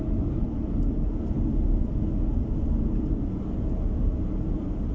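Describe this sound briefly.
A car driving on the road: steady low rumble of tyres and engine heard from inside the cabin.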